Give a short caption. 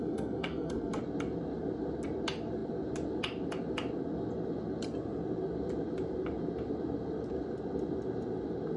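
Small hand hammer striking steel on an anvil in quick runs of light blows, flattening and evening out a forked piece. A steady rushing noise runs underneath.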